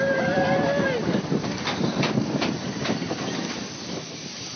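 Big Thunder Mountain Railroad mine-train roller coaster rattling and clacking along its track, with a rider's long held cry in the first second. From about three seconds in, a steady hiss sets in as the train slows.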